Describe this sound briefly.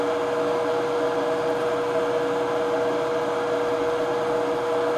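Steady hum of a small electric fan-driven bench machine, carrying a constant tone.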